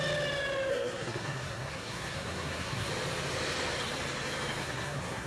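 Diesel-hauled Coaster commuter train passing: the locomotive's pitched engine tone falls slightly and fades in the first second as it goes by. After that come the steady noise of the bilevel coaches' wheels on the rails and a constant low hum.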